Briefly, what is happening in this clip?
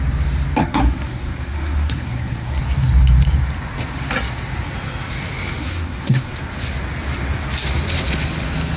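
Hands handling a paper towel on a desk, with scattered small clicks and taps.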